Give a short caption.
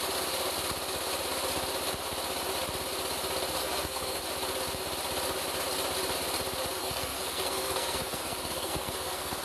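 New 200 cc single-cylinder four-stroke engine, of the small stationary kind, running steadily at a fast idle.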